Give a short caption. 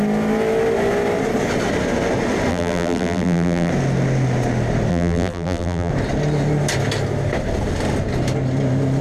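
Subaru Legacy RS Group A's 2.0-litre turbocharged flat-four boxer engine, heard from inside the cabin, revving hard under acceleration and dropping off under braking, again and again. Its pitch climbs in long sweeps and falls back as the car goes through the gears and slows for corners.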